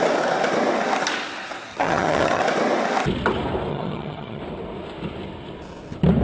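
Skateboard wheels rolling over paving stones, broken by several sharp clacks and thuds as the board is popped and slaps back down, the loudest thud near the end.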